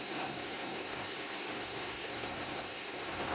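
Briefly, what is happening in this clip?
Steady loud hiss of steam escaping from an Aster BR 52 live-steam model locomotive under pressure during its first steaming.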